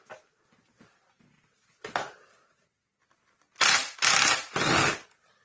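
A stuck metal screw being worked out of a metal bracket on a Hoover Junior vacuum cleaner with tools: a few light clicks and knocks, then three loud, harsh grating bursts about three and a half seconds in.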